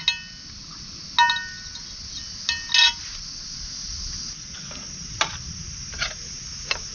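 Metal fork clinking and scraping against metal camp cookware (an iron griddle plate, then a mess tin): a string of sharp clinks with a short ring, the loudest about two and a half seconds in and three quick ones near the end. A steady insect buzz goes on behind.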